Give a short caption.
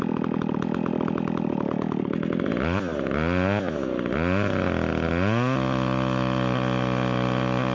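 Two-stroke chainsaw with a square-hand-filed chain cutting into a tree trunk, cleaning up the face cut.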